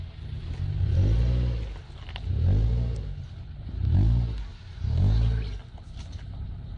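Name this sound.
4x4 engine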